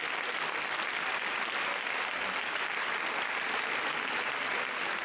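Theatre audience applauding, a dense steady clapping from many hands.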